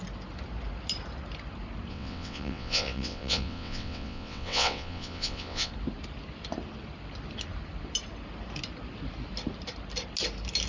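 Scattered small metallic clicks and clinks of rope-rescue hardware being handled on a rescue tripod, irregular and a few a second, over a low steady rumble.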